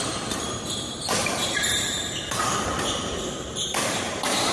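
Badminton rackets striking a shuttlecock in a doubles rally: five sharp hits, roughly one a second, with short squeaks of shoes on the court floor between them.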